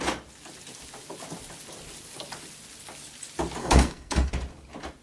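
A door being opened and someone walking into a small room: a sharp knock just after the start, small clicks, then a cluster of heavy thumps about four seconds in.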